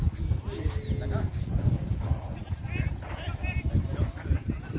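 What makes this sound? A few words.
voices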